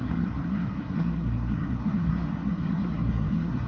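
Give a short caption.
Diesel engine of a JCB 3DX backhoe loader running steadily under load as it pushes and levels soil with its front bucket.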